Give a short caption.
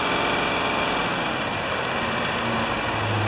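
BMW N62B44A 4.4-litre 32-valve V8 running steadily at raised revs, heard from the open engine bay.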